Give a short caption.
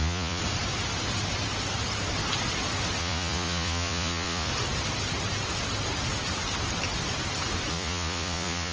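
Steady rain falling and pattering on a wet surface, with three low rolls of thunder.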